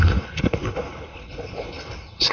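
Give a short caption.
Trapped wild hogs grunting in a cage trap.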